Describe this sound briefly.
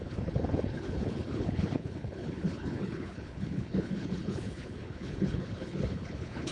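Coal train cars rolling past close by: a steady rumble of steel wheels on the rails, broken by irregular sharp clacks and clanks.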